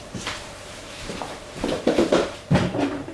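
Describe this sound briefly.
Hands working soft, high-hydration pizza dough on a floured marble board.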